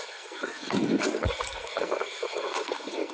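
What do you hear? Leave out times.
A basketball bouncing hard on brick paving as it is dribbled, with irregular knocks and the scuff of sneaker steps, and voices in the background.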